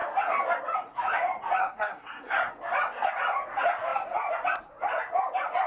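Dogs barking and yapping without pause, short barks coming several times a second and overlapping.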